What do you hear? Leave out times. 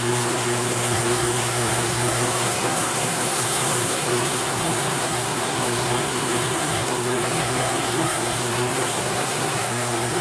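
Sawmill shop machinery running with a steady drone, hum and hiss.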